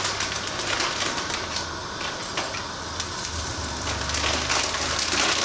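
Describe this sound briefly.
Hot oil sizzling and crackling steadily in a frying pan as dry rice vermicelli noodles go in.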